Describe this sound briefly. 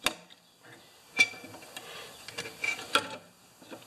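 Irregular metal clicks, clinks and scraping as steel coil-spring thatcher tines are worked onto a mower blade with pliers.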